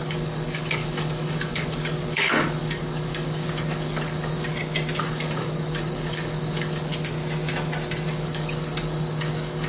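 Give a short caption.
Steady ticking of a Schumacher SE-2158 battery charger's timer, which is switched on, over a steady low hum.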